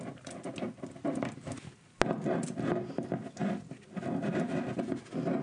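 Close handling noise of fingers twisting thin craft wire around the neck of a glass bottle: a run of small, irregular scratches and rustles. A single sharp click a little past one and a half seconds in follows a brief near-silent gap.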